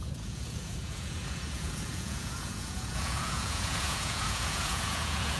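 Raw bacon strips sizzling as they are laid on a hot, oiled Blackstone flat-top griddle. The frying hiss builds and jumps louder about two and a half seconds in as more bacon goes down.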